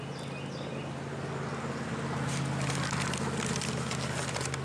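Highway traffic hum, swelling as a vehicle passes midway and easing off again. Crisp crackling from fried chicken being eaten and handled in its paper wrapper close by in the second half, and a few faint bird chirps in the first second.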